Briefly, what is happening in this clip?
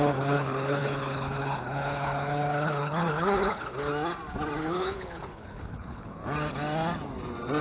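Zenoah G320 32cc two-stroke engine with a race-ported head, in a 1/5-scale Redcat Rampage RC monster truck, revving up and down again and again as the throttle is worked. The engine note keeps rising and falling in pitch.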